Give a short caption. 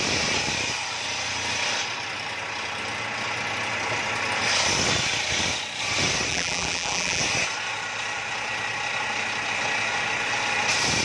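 Bench circular saw ripping strips of wood.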